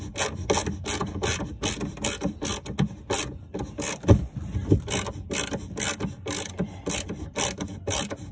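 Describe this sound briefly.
Ratcheting screwdriver clicking in quick runs as Phillips-head screws are driven into a metal bracket.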